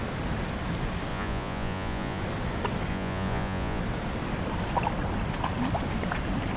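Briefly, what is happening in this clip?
Steady rush of flowing stream water, with a few faint splashes from a hooked trout thrashing at the surface.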